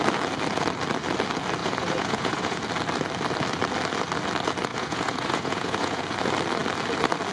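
Rain falling steadily on a nearby surface: a dense, even hiss of many small drop ticks.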